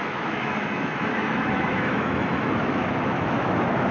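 City street traffic: cars driving past on a busy avenue, a steady noise of tyres and engines.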